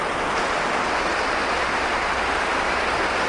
Frederiksvej, Nexø, Denmark - Small waves
Small waves, from sandy beach
Petites vagues, plage de sable